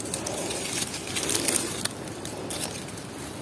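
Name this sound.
rustling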